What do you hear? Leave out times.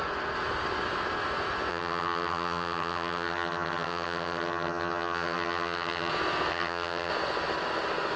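Helicopter running steadily overhead: a continuous engine and rotor drone with several held tones.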